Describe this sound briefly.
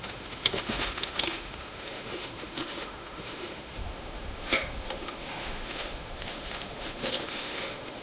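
Plastic bag crinkling and rustling in the hands as a cord is tied around it at the base of a birch tree, giving irregular crackles that come in short clusters, a few sharper than the rest.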